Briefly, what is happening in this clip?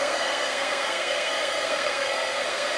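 Craft embossing heat tool blowing steadily, a hair-dryer-like rush with a constant hum, as it melts silver embossing powder on a stamped card.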